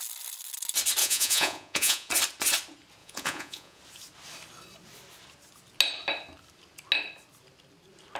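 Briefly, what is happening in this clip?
Sandpaper rubbing on a steel hammer head clamped in a vise.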